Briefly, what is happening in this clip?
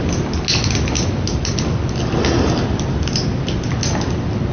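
A foil snack packet crinkling in a hand as it is tipped and shaken over a bowl.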